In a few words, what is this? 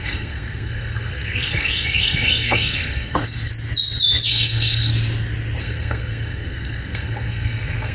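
bird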